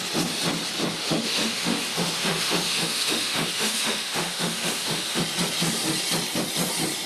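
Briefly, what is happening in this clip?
Steam locomotive working under steam, its exhaust beats running together with loud steam hiss.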